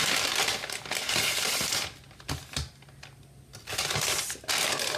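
Kraft-paper envelope and brown-paper wrapping rustling and crinkling as they are handled, with a quieter lull in the middle holding a few light taps, then another loud rustle.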